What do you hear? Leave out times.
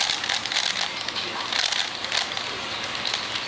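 DaYan + MF8 4x4 speed cube being turned fast by hand: a continuous run of plastic clicks and clacks as its layers snap round during a timed solve.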